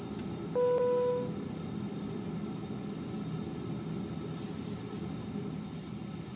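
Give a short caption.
Steady rumble of a Boeing 737's jet engines heard inside the cabin as the aircraft taxis.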